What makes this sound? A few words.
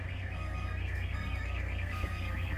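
reverse alarm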